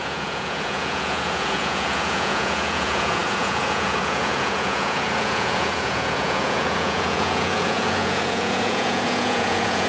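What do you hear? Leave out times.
Vintage Brockway trucks' diesel engines running loud and close as the trucks drive past one after another.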